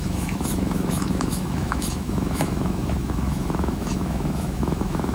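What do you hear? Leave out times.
A cat purring steadily, low and faint, while its head is being stroked.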